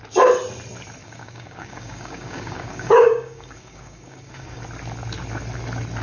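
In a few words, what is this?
dog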